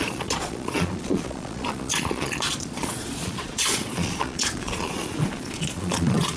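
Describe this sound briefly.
Close-up sounds of someone eating whole breaded chicken wings by hand: irregular crunchy bites and chewing throughout.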